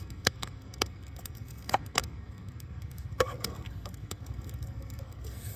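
A metal spoon clinking and scraping against an aluminium pot as onions, peanuts and turmeric are stirred in hot oil, with a handful of sharp clinks, the loudest about one and a half and three seconds in, over a steady low rumble.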